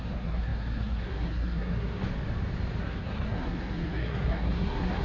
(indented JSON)
{
  "title": "龍興市場, Banqiao Dist., New Taipei City - Old street market",
  "date": "2017-08-25 11:45:00",
  "description": "Walking through the Traditional Taiwanese Markets, Traffic sound, vendors peddling, Binaural recordings, Sony PCM D100+ Soundman OKM II",
  "latitude": "25.00",
  "longitude": "121.44",
  "altitude": "17",
  "timezone": "Asia/Taipei"
}